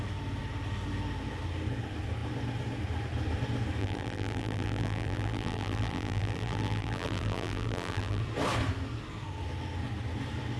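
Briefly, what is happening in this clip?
Ducati Panigale 1199's Superquadro V-twin on its stock exhaust idling, very loud.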